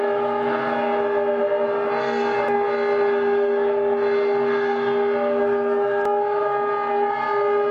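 Steady drone of several held notes with no beat. The lowest note drops out about six and a half seconds in while the others carry on.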